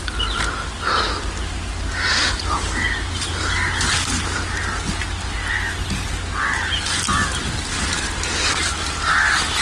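Crows cawing, faint at first and then louder, with the caws coming in a quick run of about four near the end. A few sharp clicks are heard among them.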